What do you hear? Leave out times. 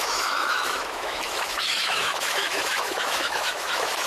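Stream water splashing as hands scoop it up and throw it back, in repeated short splashes over the steady sound of running shallow water.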